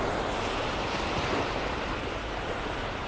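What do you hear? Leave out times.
Small Gulf waves breaking and washing up a sandy beach, a steady rush of surf, with wind rumbling on the microphone.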